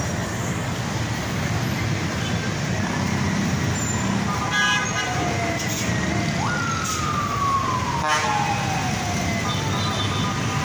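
Heavy, slow city traffic with many engines running, horns tooting briefly about five and eight seconds in. Between the horns a siren jumps up in pitch and then falls slowly.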